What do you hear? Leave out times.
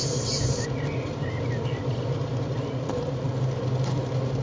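A steady low hum.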